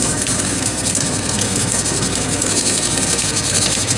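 Wire whisk beating egg whites, thinned with a little water and tomato paste, in a stainless steel pot: a quick, continuous clicking of the wires against the metal. The whites are being whisked to clarify a consommé.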